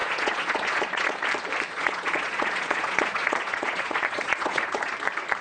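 Audience applauding, many hands clapping in a steady, dense patter to welcome a speaker.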